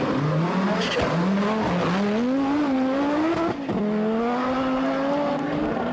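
Audi Quattro rally car's turbocharged five-cylinder engine accelerating hard, its pitch climbing steadily, then dropping sharply just before four seconds in and climbing again.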